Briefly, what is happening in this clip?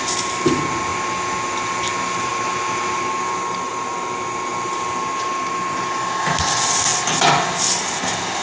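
Metal lathe: a steady machine-shop hum with scattered metal clanks and knocks as the large workpiece is handled at the chuck.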